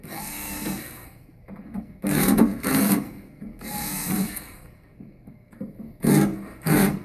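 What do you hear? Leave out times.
Hitachi cordless drill-driver backing out screws from a stainless steel casing in four short runs, its motor whine rising and falling each time. Sharp knocks and clatter come between the runs.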